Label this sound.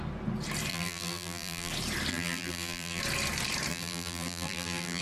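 water tap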